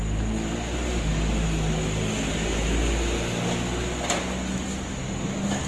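Steady low mechanical hum with a few faint clicks, the loudest about four and a half seconds in.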